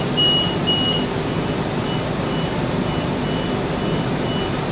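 Train door-closing warning beeps on a Sydney Millennium train: three loud high beeps, then fainter beeps at the same pitch repeating about twice a second, over the carriage's steady hum.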